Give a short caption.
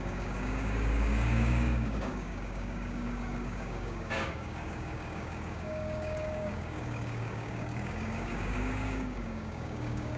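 Heli forklift engine running under load and revving up and down in repeated swells while the forklift inches a heavy machine, with a whine that rises and falls with the revs.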